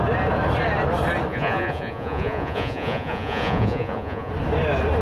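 Leyland Titan PD2 bus's six-cylinder diesel engine running as the bus travels, heard from on board with rattles and whine from the body and drivetrain. The engine note drops away for about three seconds mid-way, with a knock near the middle, then comes back as the bus pulls on again.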